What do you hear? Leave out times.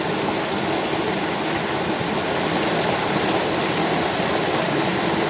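A small waterfall is splashing into a shallow river pool as a steady rush of water.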